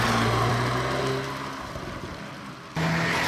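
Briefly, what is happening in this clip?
The 2021 Audi S3 Sportback's 2.0-litre turbocharged four-cylinder petrol engine in a string of drive-bys, the engine note rising and falling as the car drives past again and again.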